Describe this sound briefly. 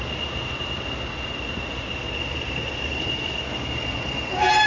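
English Electric Class 40 diesel locomotive D213 running steadily, its 16-cylinder English Electric engine droning under the high steady whistle of its turbochargers, the whistle the class is nicknamed for.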